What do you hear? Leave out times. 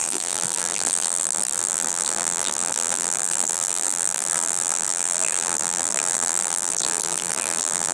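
Onion pakoras in gram-flour batter dropped into hot oil in a kadhai.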